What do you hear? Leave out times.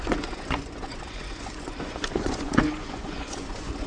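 Mountain bike rolling over a dirt singletrack: tyre noise over the trail, with frequent clicks and rattles from the bike over bumps, and a low rumble of wind on the microphone.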